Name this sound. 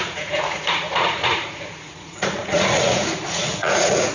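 mop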